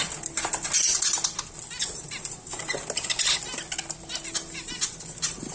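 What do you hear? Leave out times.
A flock of budgerigars feeding at a seed tray: wings fluttering, feet and beaks scratching in seed, and short high chirps.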